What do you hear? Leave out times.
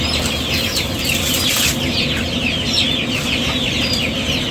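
A brooder full of chicks peeping continuously over a steady machine hum, with a few louder scrapes and knocks as a scraper works droppings off a tray.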